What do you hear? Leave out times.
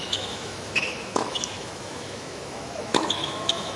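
Tennis balls being hit by rackets and bouncing on a hard court during a doubles rally: a dozen or so sharp pops at irregular intervals, quiet against a low steady hum.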